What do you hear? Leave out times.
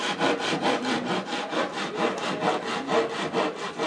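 Hand saw cutting through a wooden board in quick, even back-and-forth strokes.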